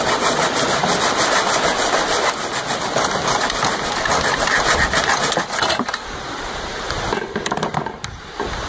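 Hacksaw cutting through a 50 mm PVC pipe held in a bench vise, in rapid back-and-forth rasping strokes. The sawing stops about five and a half seconds in, followed by a few scattered clicks and knocks.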